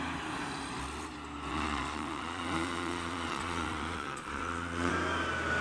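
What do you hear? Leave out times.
SDLG wheel loader's diesel engine running as the machine drives past close by on a dirt track.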